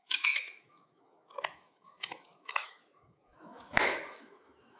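Close-miked handling of the OPPO Find N2 Flip folding phone and its packaging during an unboxing: a series of crisp clicks and taps, with a louder thud and a short rustle about four seconds in.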